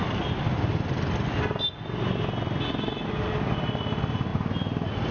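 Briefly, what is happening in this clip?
Busy street traffic running steadily.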